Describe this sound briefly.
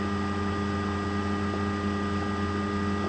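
Steady electrical hum and hiss with several constant high whining tones, unchanging throughout, with no distinct events above it.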